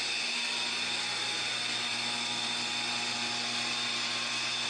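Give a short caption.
An electric air blower running steadily for tank aeration: a constant motor hum with a high whine above it.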